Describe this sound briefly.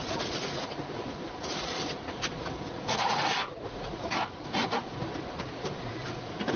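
Electric arc welding on square steel tubing.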